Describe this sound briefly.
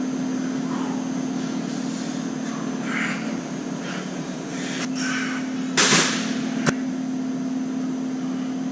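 A steady low mechanical hum that shifts its loudness in a few steps, with a handful of sharp clicks and knocks.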